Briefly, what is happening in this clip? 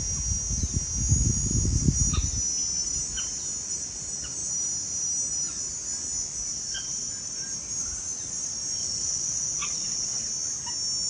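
Steady, high-pitched drone of an insect chorus from the forest, with scattered short bird chirps throughout.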